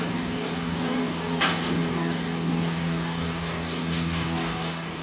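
A paintbrush clinks against a metal paint can three times, then the brush scrubs acrylic paint onto a canvas in a run of short scratchy strokes, over a steady low hum.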